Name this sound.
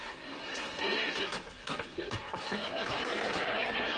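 roasting pan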